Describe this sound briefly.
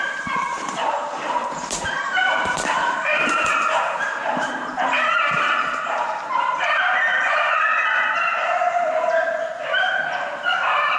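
A pack of deer hounds baying in chorus, many voices overlapping, on a running drive.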